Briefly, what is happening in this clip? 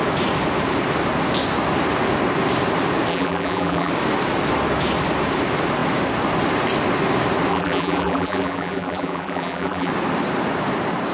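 Storm rainwater leaking through a building's roof, dripping and splashing onto a waterlogged carpet and puddle over a steady rush of heavy rain.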